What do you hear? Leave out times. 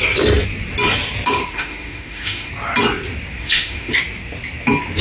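Metal spoons clinking and scraping against ceramic bowls at an irregular pace, with eating noises in between as soft tofu stew is spooned up and eaten.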